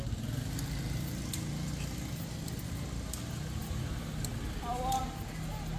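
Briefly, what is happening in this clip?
Walking on stone paving: irregular sharp taps of footsteps and forearm crutch tips over a steady low rumble of street traffic.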